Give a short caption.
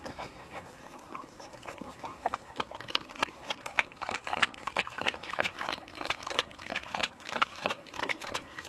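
A Boxer dog lapping water from a plastic bottle held to its mouth: a steady run of quick, wet licks.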